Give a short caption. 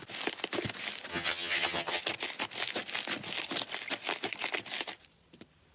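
Hands squeezing, stretching and pressing slime: dense sticky crackling, popping and tearing sounds.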